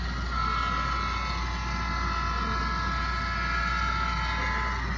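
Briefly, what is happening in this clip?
Model diesel locomotive's onboard sound system blowing a multi-tone horn in several blasts.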